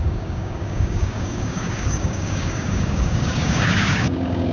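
Jet engine of a Douglas A-4 Skyhawk passing low along the runway: a steady high whine over a rumble that grows louder, then cuts off suddenly about four seconds in.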